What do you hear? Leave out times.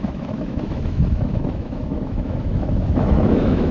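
Wind rushing over the microphone together with the scrape of sliding over packed snow on a groomed ski run.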